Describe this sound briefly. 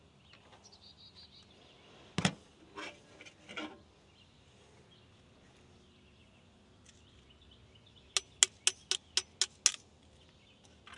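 Metal hand tools clinking and clicking on a garden tractor's battery terminal while the terminal nut is being loosened.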